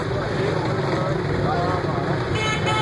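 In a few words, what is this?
vehicle horn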